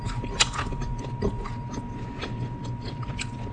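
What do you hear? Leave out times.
Close-miked chewing and mouth sounds of a person eating pizza: irregular wet clicks and crunches, some sharper than others, over a faint steady tone.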